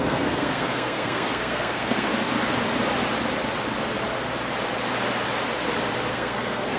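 Steady rush of wind and water noise over a low, even engine hum, as heard on a moving ferry.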